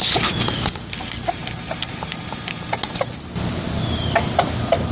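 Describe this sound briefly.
Rooster giving short, clipped clucks at irregular intervals: the food call (tidbitting) a rooster makes to draw a hen to food.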